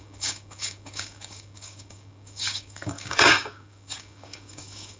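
A glue brush dabbing and stroking across a paper page in quick light strokes, then a brief louder rustle of paper being handled about three and a half seconds in.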